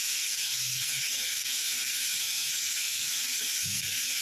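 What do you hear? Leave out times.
Boiled potato cubes sizzling steadily in hot oil in a pan on a gas flame.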